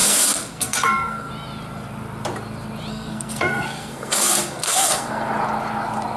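Cordless power driver spinning bolts out of a mower's steel belt-guard plate in three short bursts: one at the start and two close together about four and four and a half seconds in, with a few light clicks between.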